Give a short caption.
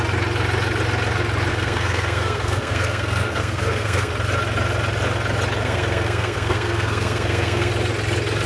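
Tractor's diesel engine running steadily as the tractor drives along.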